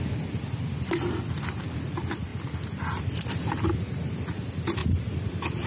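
Fresh fish being handled by hand in a plastic tub: scattered sharp knocks and slaps among rubbing and scraping, over a low handling rumble.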